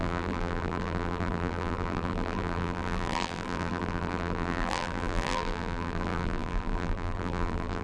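Steady road and wind noise of a car driving at highway speed, with three sharp clicks in the middle; it fades out at the very end.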